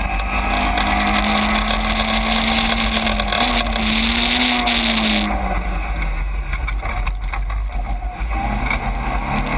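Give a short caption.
Caterham 7 race car's engine heard from the open cockpit, its revs rising and falling several times through gear changes and bends, over a steady rush of wind and road noise.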